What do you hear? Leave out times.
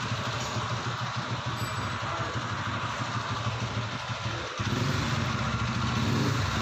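A motor vehicle engine running nearby under steady background noise.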